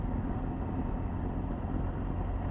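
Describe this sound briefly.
BMW R 1200 GS Adventure's boxer-twin engine running steadily at a light, even cruise of about 30 mph, heard from on the bike, mixed with a constant low rumble of wind and road noise.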